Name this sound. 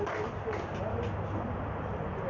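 shouting and clapping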